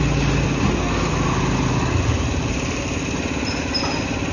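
Bajaj Pulsar NS200's single-cylinder engine idling steadily.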